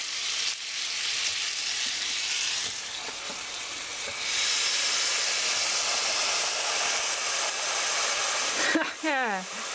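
Ribeye steak sizzling in a George Foreman contact grill, a steady hiss that gets louder about four and a half seconds in, after the lid is pressed down on it.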